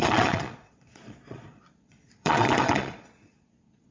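Upturned ring-shaped cake pan shaken and knocked against a glass plate to loosen and release the cake: two short rattling bursts of knocks, about two and a half seconds apart.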